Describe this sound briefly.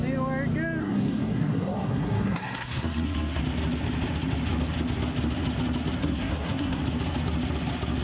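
Carbureted truck engine, fitted with a Holley carburetor and nitrous kit, idling steadily with the intake scoop off while its ignition timing is checked with a timing light.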